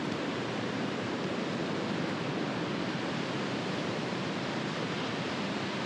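Steady, even rushing noise with no breaks or surges.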